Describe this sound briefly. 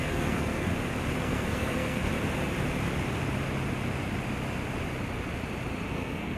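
Adventure motorcycle engine under way.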